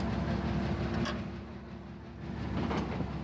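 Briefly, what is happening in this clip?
Heavy diesel engine of a crane running steadily at a constant speed.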